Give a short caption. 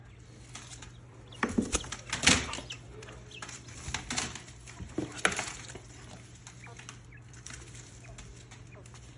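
Quails flapping and scrabbling against a cardboard box as they are caught and lifted out by hand, in irregular short bursts.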